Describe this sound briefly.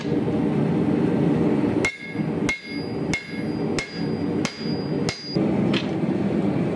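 Hand hammer striking a red-hot steel bowie knife blade on an anvil.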